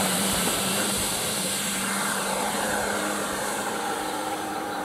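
Electric motor and propeller of a Dynam Waco 1270mm radio-controlled biplane running at power, with a steady drone that slowly fades as the model moves away.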